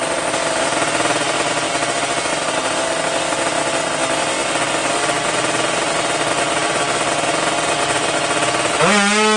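Drag-racing motorcycle engine held at steady high revs on the start line. About half a second before the end it gets louder and rises sharply in pitch as the bike launches off the line.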